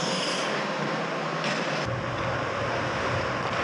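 Ice rink ambience heard on an action camera's microphone: a steady wash of arena noise, with a brief hiss near the start and a sharp knock about two seconds in. A low rumble comes in at about the same point and carries on.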